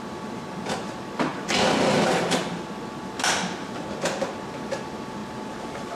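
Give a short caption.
Hard plastic clicks and knocks from a Waring food processor's clear cover and feed-chute pusher being handled.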